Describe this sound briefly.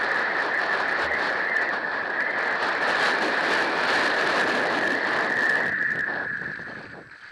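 Mountain bike descending a dirt trail at speed, heard from a helmet camera.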